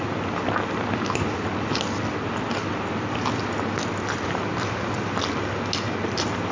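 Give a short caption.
Close-up eating sounds of a mouthful of rice and curry.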